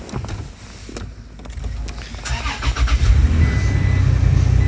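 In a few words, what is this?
pickup truck engine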